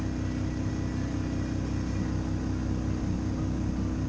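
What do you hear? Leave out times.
Surface-drive mud motor of a Gator Tail shallow-water boat running steadily under way.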